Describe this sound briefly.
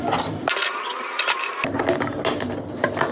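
A thin metal pry blade levering and scraping the tin shield lids off a Samsung Galaxy phone's circuit board: irregular sharp metallic clicks and scrapes.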